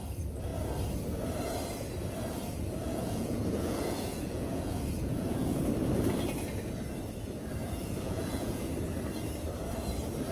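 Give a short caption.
Intermodal freight train's double-stack well cars and trailer cars rolling past close by.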